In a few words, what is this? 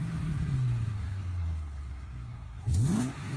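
car exhaust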